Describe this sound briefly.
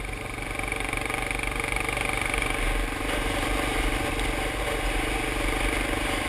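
Motorcycle engine running on the move with wind rush on the microphone. It swells as the bike accelerates and eases off between, several times.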